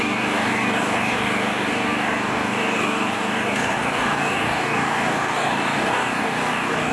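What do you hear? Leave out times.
Predator 212cc single-cylinder four-stroke engine on a snowblower running with no choke in cold air, its carburetor fitted with an adjustable main jet; its speed shifts up and down in steps several times. It runs smoothly without choke, the sign that the adjustable main jet gives the mixture enough fuel for cold weather.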